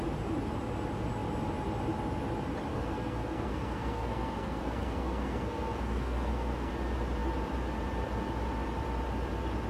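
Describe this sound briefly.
Osaka Metro 24 series electric train running on Hitachi IGBT inverter drive, over a steady rumble of wheels on track. The traction-motor whine climbs slowly in pitch as the train gathers speed.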